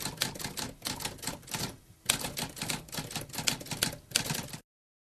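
Typewriter keys clacking in a quick, steady run of keystrokes, with a brief pause about halfway through, stopping about four and a half seconds in.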